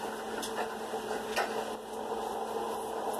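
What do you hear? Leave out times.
A steady hum with muffled background sound and a few faint clicks.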